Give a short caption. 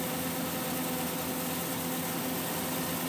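Yanmar 850 rice combine harvester's diesel engine and threshing machinery running steadily, close up from the driver's seat.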